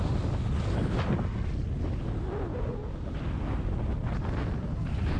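Strong wind and the rush of flight air buffeting the microphone of a camera carried under a speed wing: a loud, steady, low rumble with gusty surges. The wind was blowing about 22–26 mph.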